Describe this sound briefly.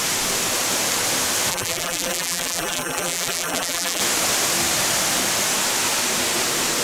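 Little Cedar Falls, a waterfall pouring over a sandstone bluff, rushing steadily.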